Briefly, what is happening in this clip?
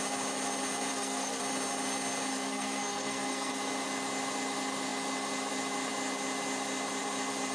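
KitchenAid stand mixer running steadily, its motor humming as the beater turns through cake batter in a glass bowl.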